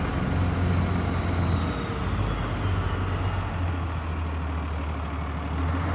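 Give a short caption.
Cummins QSB 6.7 six-cylinder turbo-diesel inboard running hard, with a high turbo whine over the engine drone and water rushing past the hull.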